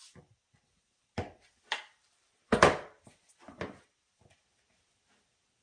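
Hands working sticky, floured bread dough in a mixing bowl: a handful of short, dull knocks and rubs of hands and dough against the bowl, the loudest about three seconds in.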